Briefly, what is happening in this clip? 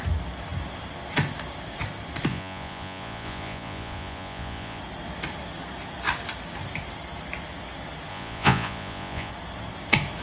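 Kitchen knife tapping on a cutting board while a Scotch bonnet pepper is cut.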